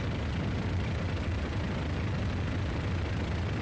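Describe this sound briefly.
Steady, loud helicopter engine and rotor noise.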